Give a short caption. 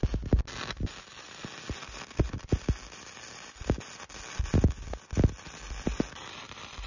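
Electric welding arc laying a bead on a steel truck bumper.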